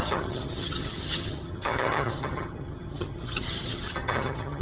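Rummaging through trash inside a metal dumpster: debris scraped and shifted with a reacher-grabber tool, in two short bursts of scraping and rustling, one at the start and a louder one about two seconds in, with a few faint knocks between, over a steady low background rumble.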